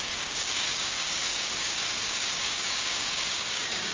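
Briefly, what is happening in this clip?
High-speed grinder running continuously.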